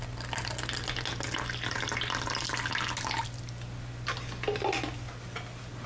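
Water pouring from a bottle into a small plastic cup water dish, splashing for about three and a half seconds. A few brief knocks follow near the end.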